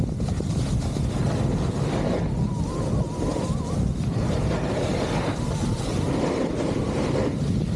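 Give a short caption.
Wind buffeting the microphone while skiing fast downhill, with the skis hissing and scraping over firm snow; the noise is loud and unbroken, with brief dips here and there.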